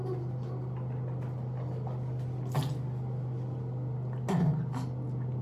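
A person spitting out a mouth rinse: a small spit about halfway through, then a loud, short one, over a steady low hum.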